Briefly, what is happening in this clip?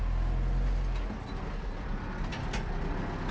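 Ursus 914 tractor's diesel engine running steadily under load, heard from inside the cab, with scattered knocks and rattles.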